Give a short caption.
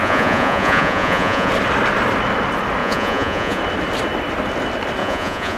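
A coupled pair of Tatra T3 trams rolls past with a steady rumble and hiss of wheels on rails, mixed with street noise and wind on the microphone.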